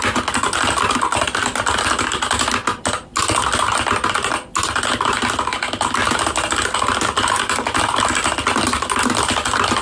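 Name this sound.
keyboard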